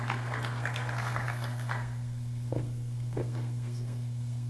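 A low, steady hum in a lecture hall's audio feed. Faint rustling runs through the first couple of seconds, and two soft knocks come near the middle.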